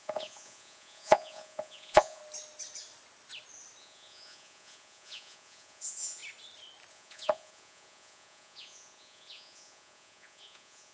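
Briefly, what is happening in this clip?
Knocks of a cleaver chopping vegetables, a carrot among them, on a wooden surface.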